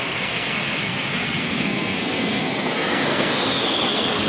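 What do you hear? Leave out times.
Four jet engines of a Boeing 707 (CC-137) running with a high whine.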